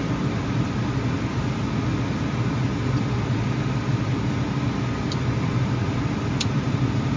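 Parked Nissan car idling, heard from inside the cabin: a steady low hum, with a couple of faint clicks near the end.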